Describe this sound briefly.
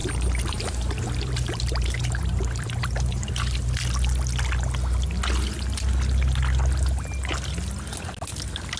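Hands splashing and sloshing through shallow muddy pond water while groping in the mud for fish, with irregular small splashes and trickles.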